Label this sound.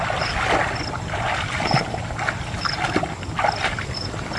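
wading water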